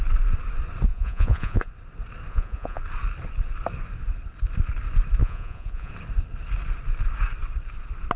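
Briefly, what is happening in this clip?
Mountain bike descending a dirt trail at speed: wind buffeting the microphone over steady tyre rumble, with the bike rattling and sharp knocks as it hits bumps, three of them standing out.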